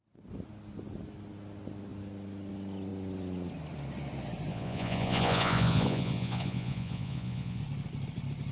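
Motorcycle engine approaching and pulling up close at a steady running note. It rises in pitch and gets louder about four seconds in, with a loud rush of noise around six seconds, then runs steadily until it stops abruptly at the very end.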